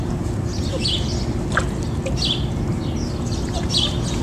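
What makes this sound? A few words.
water splash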